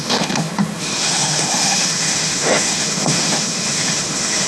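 A few sharp clicks, then a steady high whir of a spinning reel being wound in after a cast, with a single soft knock partway through.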